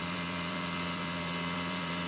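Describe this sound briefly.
Electric air compressor running steadily as it pumps up its tank, its motor working hard against the rising tank pressure.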